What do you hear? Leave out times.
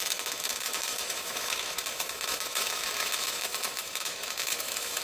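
Stick (arc) welder crackling and sizzling as beads are run on steel plate.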